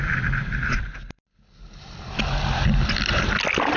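Wind and sea noise on a sport-fishing boat's deck, cutting off abruptly a little over a second in; then water churning and bubbling around an underwater camera, with knocks and a heavy thump about three seconds in.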